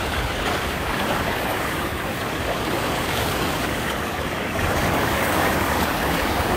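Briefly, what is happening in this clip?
Small sea waves washing against shoreline rocks.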